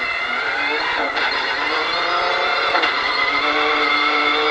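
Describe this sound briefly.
Toyota Hilux rally-raid car's engine heard from inside the cabin, accelerating hard with its pitch climbing. A few short breaks as it shifts up through the gears.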